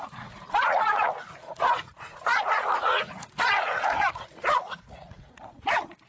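Two dogs fighting, barking loudly in repeated bursts, about one every second.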